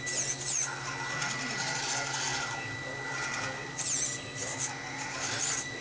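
Electric motor and gears of a Losi Mini rock crawler RC truck whining in three short bursts of throttle, each rising and falling in pitch, as its tyres scrabble over the rock course.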